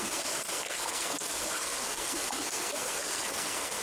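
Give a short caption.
Steady rain: an even hiss of falling water with many small drop ticks scattered through it.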